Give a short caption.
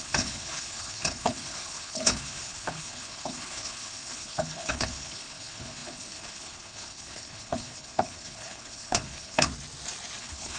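Chicken and mushrooms sizzling in a reducing cream sauce in a nonstick frying pan, a steady hiss.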